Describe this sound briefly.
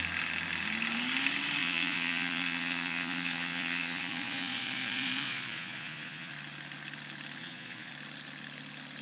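Single-engine propeller light aircraft's engine running as the plane taxis away over grass.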